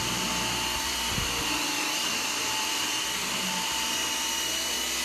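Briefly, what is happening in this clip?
G-Tech AirRam 2 cordless upright vacuum cleaner running steadily at full power, its motor giving a high whine that wavers slightly now and then, over a low uneven rumble.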